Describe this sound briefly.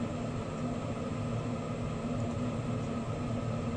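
Steady rushing hiss of a Bethlehem Bravo glassworking bench torch flame, with a low steady hum underneath.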